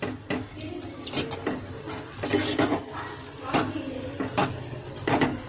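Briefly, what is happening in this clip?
A spoon knocking and scraping against a pot while stirring cooked instant noodles to mix in the masala powder: about a dozen irregular clinks, a little wet stirring in between.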